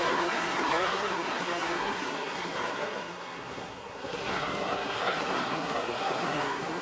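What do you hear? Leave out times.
Level-crossing warning bells ringing steadily while electric commuter trains run past, with wheels clattering over the rails.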